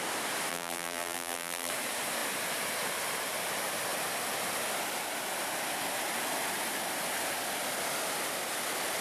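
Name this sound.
creek rapids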